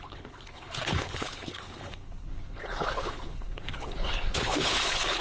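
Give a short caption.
Water sloshing and splashing in a shallow marsh as people move about in it, with a few sharp knocks.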